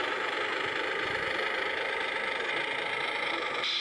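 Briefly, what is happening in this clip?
Radio-controlled scale MAN TGA heavy-haulage truck running. It gives a steady, engine-like mechanical drone with held whining tones that dips briefly a few times.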